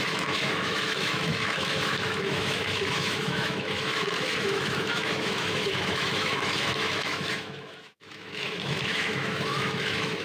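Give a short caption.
Wet squelching and plastic-glove rustling as a gloved hand kneads ground fish paste for pempek in a stainless steel bowl, over a faint steady hum.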